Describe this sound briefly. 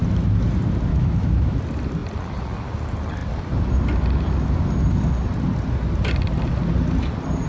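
Steady low rumble of riding a bicycle across asphalt: wind on the microphone and road noise from the rolling bike.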